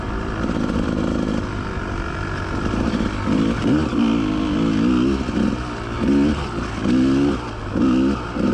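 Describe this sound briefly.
Enduro dirt bike engine under throttle on the trail.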